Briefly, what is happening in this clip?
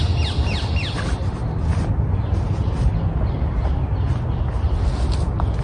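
A wild bird calling in the woods.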